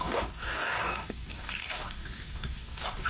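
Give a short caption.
Water sloshing, splashing and dripping in an inflatable ice bath as a man dunks his head under.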